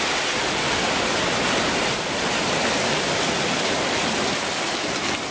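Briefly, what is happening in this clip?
Heavy rain pouring down in a steady, even hiss on a wet road and pavement.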